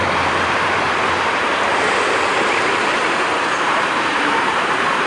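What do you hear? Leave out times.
Steady rush of running water, even throughout.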